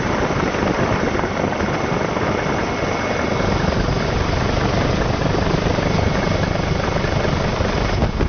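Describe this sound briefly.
Helicopter rotor and engine noise heard from aboard the helicopter.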